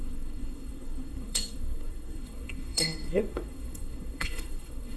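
Glass and metal clinks as a bottle is handled and syrup is poured into a cocktail glass: a sharp clink about a second in, a louder ringing clink a second and a half later, then a few light taps.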